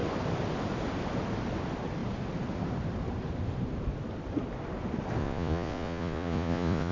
Île Renote, Trégastel, France - Waves crushing on a rock - from the side [Ile Renote ]
Marée montante. les vagues viennent s'écraser contre le flanc d'un rocher. Prise de son depuis le coté.
Rising tide. the waves crash against a rock. Heard from the side.
April 2019.